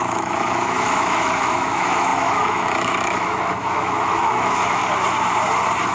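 Steady street traffic noise from passing vehicles, picked up by a phone's microphone.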